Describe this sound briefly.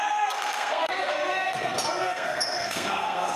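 Basketball game sound in a gymnasium: a basketball bouncing on the hardwood floor amid players' indistinct shouts and talk.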